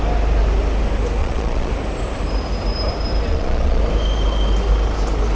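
City street traffic: a steady low rumble of passing vehicles, with a couple of faint, brief high-pitched squeaks.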